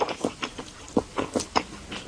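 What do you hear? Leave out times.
Close-miked eating of a saucy roast chicken thigh: bites, wet chewing and lip smacks. They come irregularly, with several louder wet bursts scattered through.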